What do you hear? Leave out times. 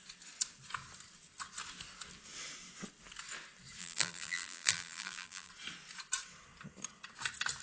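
Irregular light clicks, taps and clinks of hand tools and small metal and plastic parts being handled while a truck headlight housing, its adjusters and spring are taken apart.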